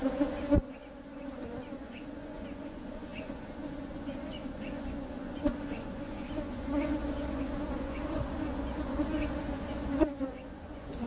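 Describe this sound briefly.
Honeybees buzzing in a dense cloud around an opened hive: a steady hum that swells and fades, with a few short knocks as the wooden hive box and its metal lid are handled.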